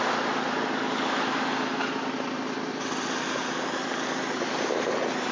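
Snowblower's small gas engine running steadily.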